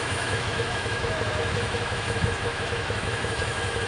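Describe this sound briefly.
ALn 501 diesel railcar approaching the level crossing, heard as a steady running noise with a held tone.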